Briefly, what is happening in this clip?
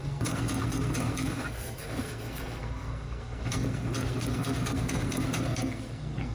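Industrial sewing machine top-stitching vinyl upholstery: rapid, even needle strokes in four runs with short pauses between them, over the steady hum of its motor.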